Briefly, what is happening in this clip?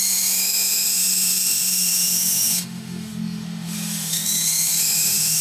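Small electric motor and gearbox of an RC crawler whining under load on a steep climb, the pitch creeping slowly upward.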